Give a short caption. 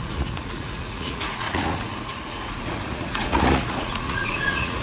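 Automated side-loader garbage truck working at the curb: diesel engine running with clunks and air-brake hiss.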